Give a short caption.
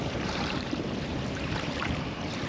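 Steady wind noise on the microphone and water moving around a fishing kayak.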